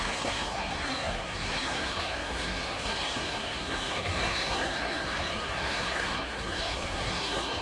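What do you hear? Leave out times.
Container wagons of a long freight train rolling past at speed.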